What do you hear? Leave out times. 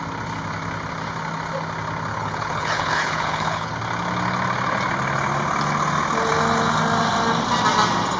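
Fire truck engines rumbling as the trucks pull out.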